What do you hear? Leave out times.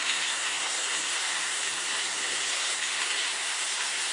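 LB100-1200W electric car polisher running free in the air, not on a panel.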